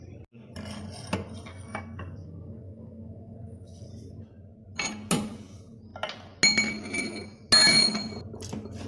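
Scattered metallic clinks and scrapes of a new brake pad being fitted by hand into a TVS Apache RTR 180's rear disc brake caliper. A few light clinks come about half a second in, then a denser run of louder clinks with a brief metallic ring in the second half.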